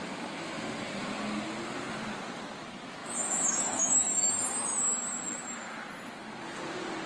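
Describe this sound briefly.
Automated side-loader garbage truck's diesel engine running, rising in pitch now and then as the lift arm works and the truck moves off.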